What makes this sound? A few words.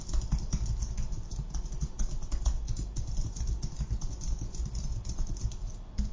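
keyboard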